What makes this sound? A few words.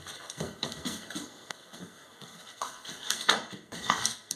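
dog playing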